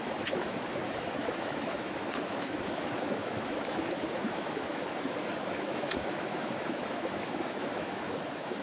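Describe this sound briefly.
Steady rushing of a nearby stream over stones, with about a dozen short, sharp clicks scattered through it at irregular intervals.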